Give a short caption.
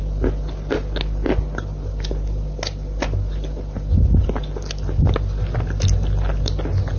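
Close-miked biting and chewing of chunks of white chalk coated in cocoa sauce: a steady run of sharp, dry crunches and snaps.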